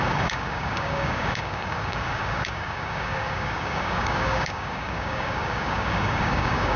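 Barbecue lighter's igniter clicking four times, irregularly about a second apart, as it is held to tire foam that does not catch fire. A steady low hiss lies under the clicks.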